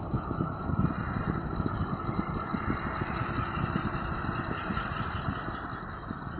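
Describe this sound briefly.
A ceiling fan running.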